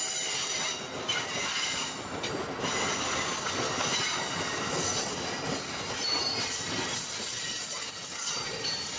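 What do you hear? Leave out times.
A train going by with its wheels squealing throughout.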